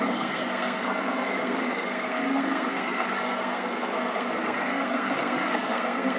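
Porridge mixer's 1/4 HP single-phase electric motor running steadily through a worm-reduction gearbox, turning a stainless-steel paddle through thick porridge: an even mechanical hum. A short high click about half a second in.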